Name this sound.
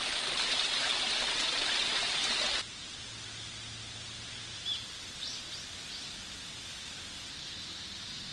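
water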